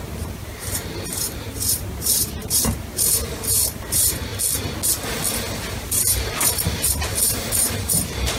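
Custom 7/8 straight razor with an N690 steel blade shaving neck stubble against the grain, short faint scraping strokes about two to three a second, starting about a second in. The blade cutting cleanly through the whiskers, a sound shavers call the razor singing.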